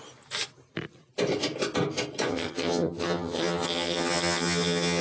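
Cordless driver backing out a Phillips screw from an oven's rear wall: a run of sharp rattling clicks, about six a second, from about a second in, then the motor running steadily for the last second and a half.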